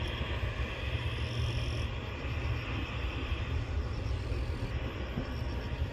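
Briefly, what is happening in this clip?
General Electric GEnx turbofan engines of a Boeing 787-9 running as the airliner rolls along the ground: a steady low rumble with an even rush above it.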